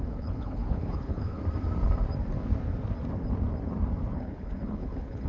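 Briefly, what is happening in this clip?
Wind rushing and buffeting over the microphone with tyre noise on asphalt while riding an e-bike, a steady low rumble that rises and falls in gusts. A few faint, short rising chirps come through now and then.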